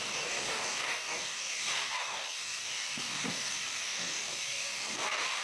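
A steady hiss, with a few faint, brief knocks and rustles.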